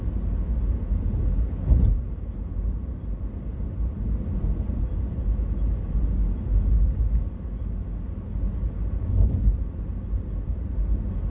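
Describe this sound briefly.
Steady low rumble of a car's road and engine noise heard from inside the cabin while cruising on a motorway, with a few short thumps along the way.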